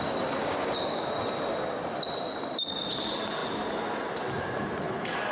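Table tennis balls clicking off bats and tables in a large, echoing sports hall with several matches going on, over steady background chatter. A few short high squeaks come about one to three seconds in.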